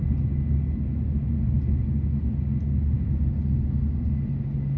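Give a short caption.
Sanyo Shinkansen running at speed, heard inside the passenger cabin: a steady low rumble of running noise that swells and eases in long stretches.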